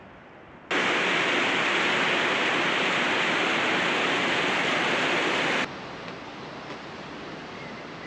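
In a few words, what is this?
water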